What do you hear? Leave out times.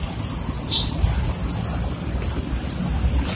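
Insects chirring in the background, a steady high-pitched buzz.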